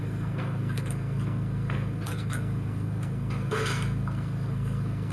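Scattered metal clicks and taps of a screwdriver prying at the steel ratchet and hook of a ratchet strap, with a longer scraping rasp about four seconds in. A steady low hum runs underneath.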